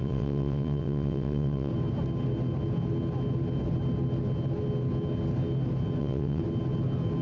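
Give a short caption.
Cabin sound of an ATR 42-600 taxiing: its two Pratt & Whitney PW127 turboprops running steadily at taxi power, a low propeller drone with a thin steady whine on top, heard from inside the cabin.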